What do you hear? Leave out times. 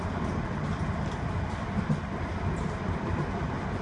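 Running noise of a Manchester Metrolink M5000 tram heard from inside the passenger car.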